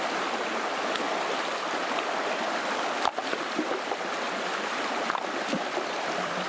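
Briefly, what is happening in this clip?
Shallow stream rushing steadily over a low line of piled stones, with a few brief clicks now and then.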